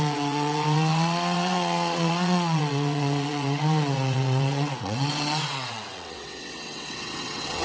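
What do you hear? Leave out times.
Chainsaw cutting through the trunk of a felled Washingtonia filifera palm, running at high revs with the pitch wavering under the load of the cut.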